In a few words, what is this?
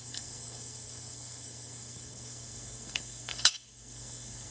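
hydraulic pump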